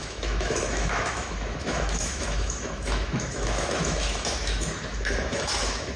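Three French bulldog puppies eating dry kibble from a stainless steel bowl: irregular crunching and quick clinks and taps of kibble and muzzles against the metal bowl.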